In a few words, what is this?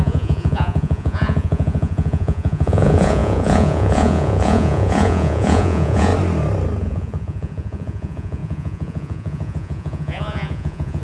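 motorcycle engine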